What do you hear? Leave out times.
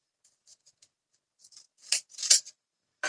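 Stiff insulating paper being wrapped and pressed around a copper-wound output-transformer coil on a winding jig: irregular crinkles, rustles and sharp clicks of paper handling.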